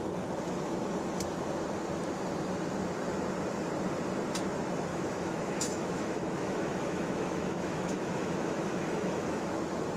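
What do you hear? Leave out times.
Jet airliner cabin noise in cruise: the steady drone of the turbofan engines and the airflow past the fuselage, heard from a window seat beside the engine, with a few faint clicks.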